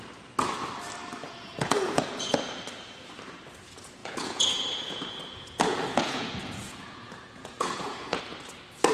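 Tennis rally on an indoor hard court: sharp racket strikes and ball bounces about once a second, each echoing in the large hall. A brief high squeak, typical of a shoe on the court, comes a little before the middle.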